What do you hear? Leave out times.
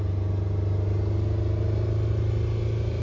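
Side-by-side utility vehicle's engine running while it drives, heard from inside the cab as a steady low drone.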